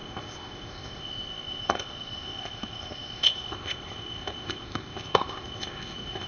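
Tennis ball struck by rackets and bouncing on a hard court: a handful of sharp pops, the loudest about three and five seconds in as a serve comes over and is returned with a backhand. A thin steady high whine runs underneath from about a second in.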